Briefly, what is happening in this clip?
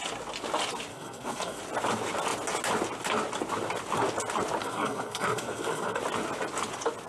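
Motobécane AV89 moped being rocked back and forth by hand, its frame, luggage rack and stand giving irregular knocks and rattles. The shaking stirs the two-stroke oil back into the petrol in the tank after months unused.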